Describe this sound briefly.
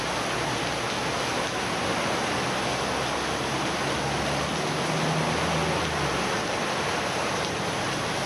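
Steady rush of water on a flooded street: rain and floodwater running, an even hiss that does not break.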